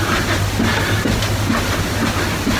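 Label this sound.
footsteps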